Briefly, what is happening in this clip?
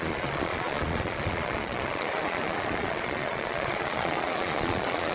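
Mountain stream rushing over rocks in small cascades, a steady even rush of water.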